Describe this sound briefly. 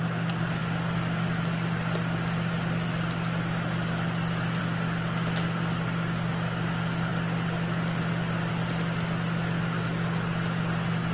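Laminar flow hood blower running with a steady low hum.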